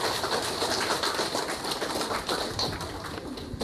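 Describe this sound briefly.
Audience applauding in a hall after an award is announced.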